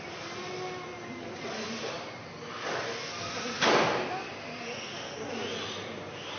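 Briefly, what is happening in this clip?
Several electric RC touring cars racing in a hall: their motors whine, rising and falling in pitch as they accelerate and brake, echoing off the walls.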